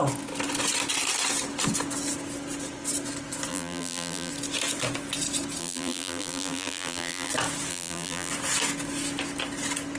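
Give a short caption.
Paper envelopes rustling and sliding against each other and the cutting mat as they are handled and folded.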